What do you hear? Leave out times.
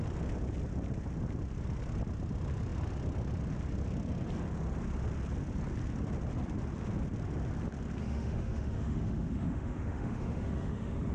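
Go-kart engine running at racing speed, heard from the driver's seat, with steady wind noise buffeting the microphone.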